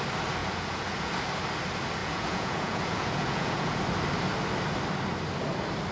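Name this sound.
water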